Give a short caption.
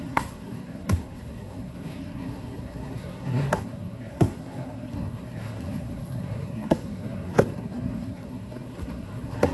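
A large knife chopping on a wooden block: a dozen or so sharp, separate chops at irregular intervals.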